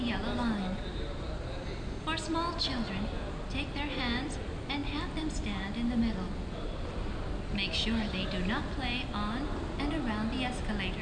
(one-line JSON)
{"title": "yokohama, landmark tower, moving staircase", "date": "2011-06-29 21:32:00", "description": "Automatic repeated voice at the moving steps inside the shopping mall.\ninternational city scapes - topographic field recordings and social ambiences", "latitude": "35.46", "longitude": "139.63", "altitude": "21", "timezone": "Asia/Tokyo"}